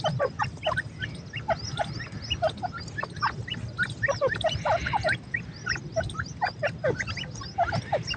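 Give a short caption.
Young grey francolins giving many short, high-pitched chirps in quick, irregular succession while foraging, over a faint low background hum.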